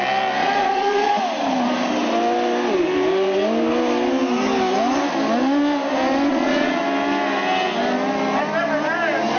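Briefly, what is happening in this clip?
Several open-wheel dirt-track race car engines running together, their pitches rising and falling as the cars go into and out of the turns.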